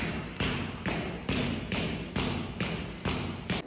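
Medicine ball tapping the floor mat on alternate sides during fast Russian twists: a steady run of thuds, about two a second.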